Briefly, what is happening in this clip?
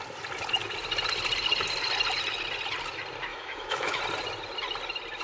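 Water splashing and rushing as ducks dash and chase across the surface.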